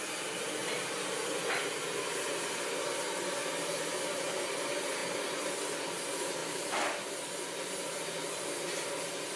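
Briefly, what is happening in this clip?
Gas burner flame hissing steadily. A few sharp clicks and knocks sound over it at scattered moments.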